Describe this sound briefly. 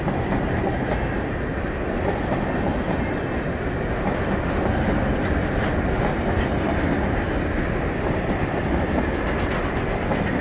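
Freight train of tank cars and covered grain hopper cars rolling past close by. The wheels on the rails make a steady rumble, with occasional ticks and clacks.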